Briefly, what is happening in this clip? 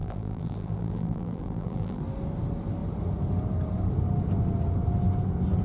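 Engine and road noise inside a moving car's cabin, growing gradually louder as the car gathers speed.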